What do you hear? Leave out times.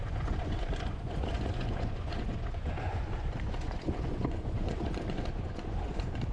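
Wind rumbling on a GoPro action camera's microphone over the crunch of mountain-bike tyres on loose stones, with many small rattles and knocks from the bike jolting over the rocky trail.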